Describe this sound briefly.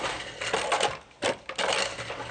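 Flying-shuttle wooden handloom weaving.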